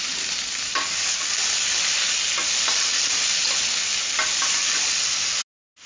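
Freshly added chopped onions sizzling in hot oil in a brass pan, stirred with a spatula that clicks against the pan a few times. The sound drops out completely for a moment near the end.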